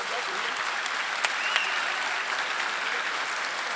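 Audience applauding steadily, a moderate, even clapping in the room.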